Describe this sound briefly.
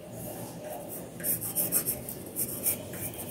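Pencil sketching on paper: faint scratchy strokes in irregular spurts.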